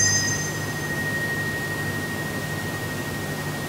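An altar bell struck once during Mass, most likely at the consecration: a bright ring whose high overtones die away within about a second, leaving one lower tone that rings on faintly for several seconds.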